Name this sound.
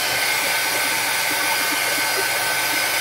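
heat gun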